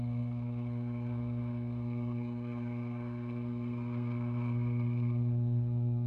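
Wahl electric hair clippers buzzing steadily, very close to the microphone, while cutting through a thick beard; the rasp of hair going through the blades stops about five seconds in, leaving the clippers' plain hum.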